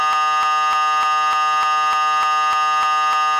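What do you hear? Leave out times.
Loud, steady, unchanging buzz with many overtones: the crashed Windows 7 virtual machine's sound stuck looping its last audio buffer on the blue screen.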